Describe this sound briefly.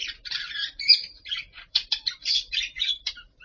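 Budgerigars chattering and warbling without pause in many rapid chirps.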